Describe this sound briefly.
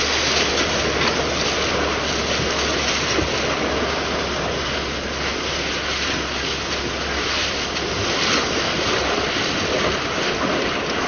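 A herd of Pacific walruses stampeding off a rocky beach into the sea: a continuous rush of surf and splashing, with surges as groups of animals plunge into the water. It is a disturbance stampede of the haulout.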